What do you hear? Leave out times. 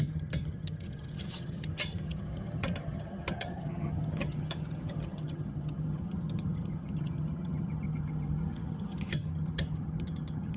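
Long-handled socket wrench working a car's lug nuts, giving sharp metallic clicks and ratchet clicking scattered throughout, over a steady low engine hum.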